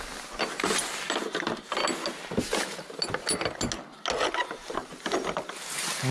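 Padlock and metal hasp clinking and rattling as a metal door is pushed shut and locked again: a string of sharp metallic clicks that stops abruptly near the end.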